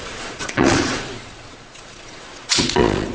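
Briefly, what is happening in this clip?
Timber-framing chisel struck with a mallet, knocking the waste out of a kerfed saddle notch in a wooden beam. A few sharp knocks.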